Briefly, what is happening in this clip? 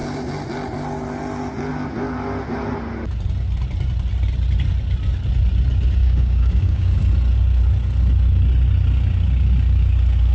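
Two muscle cars under full throttle down a drag strip, their engine notes falling in pitch as they pull away.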